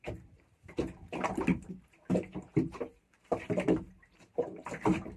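Water sloshing and slapping against a small boat's hull in irregular bursts.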